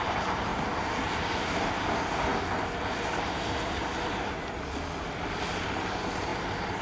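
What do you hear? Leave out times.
Heavy diesel earthmoving machinery, a dump truck and bulldozer working dirt, running steadily throughout, with a couple of brief sharp knocks.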